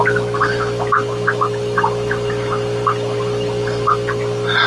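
Paintbrush lightly dabbing and brushing on a canvas, a soft irregular patter of short taps a few times a second, over a steady low hum. A brief breathy hiss near the end.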